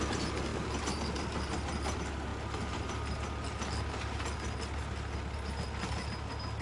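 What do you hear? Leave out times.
Fiat farm tractor's diesel engine running steadily under load while driving a rear-mounted rotary tiller through the soil.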